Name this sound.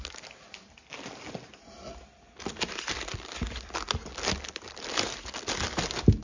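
plastic packaging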